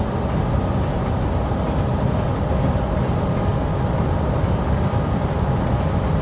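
Diesel locomotive OHCR 2162 running steadily with a low rumble as it works a stone train through unloading.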